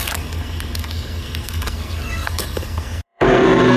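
A cat gives a short, faint meow about two seconds in, among light clicks and crackles as a chip bag is pulled off its head. After an abrupt cut, a much louder steady low hum with a few held tones takes over.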